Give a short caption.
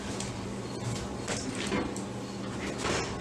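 Plastic grocery bag and aluminium foil rustling and crinkling as a foil-wrapped brisket is handled.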